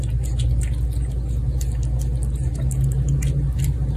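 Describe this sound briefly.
Cat eating cat food from a plate, chewing in quick irregular clicks over a steady low hum.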